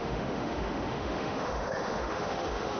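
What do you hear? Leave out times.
Shallow river rapids rushing steadily around wading legs.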